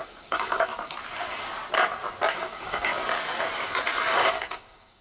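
Plastic Doms brush pens clicking and clattering against each other and rustling on paper as a hand sweeps them up, with a sharp clack about two seconds in. The handling stops a little before five seconds in.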